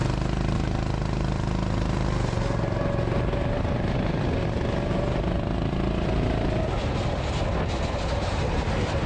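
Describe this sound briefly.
Go-kart engine running hard through a lap, heard from the driver's seat, its pitch wavering as the kart speeds up and slows through the corners.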